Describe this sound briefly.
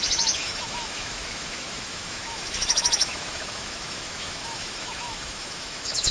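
A songbird singing fast, rattling trills in short phrases.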